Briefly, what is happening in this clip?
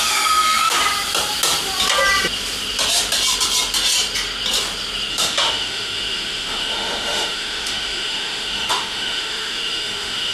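Metal spatula scraping and knocking against a steel wok while shrimp are stir-fried, each strike ringing briefly.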